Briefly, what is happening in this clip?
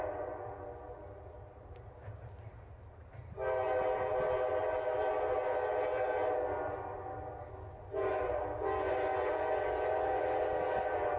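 CSX diesel freight locomotive's horn sounding a series of long blasts, six in all, as the train approaches.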